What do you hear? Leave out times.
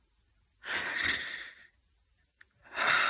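A man's heavy, laboured breathing through an open mouth, out of breath as if after running: four loud breaths, the first two back to back.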